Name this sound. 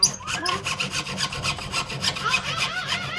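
hacksaw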